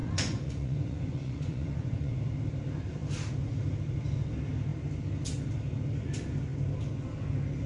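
A steady low hum, with a few short, sharp clicks scattered through it.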